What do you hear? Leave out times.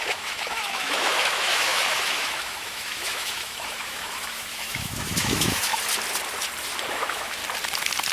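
Small Baltic Sea waves washing onto a sand-and-pebble shore.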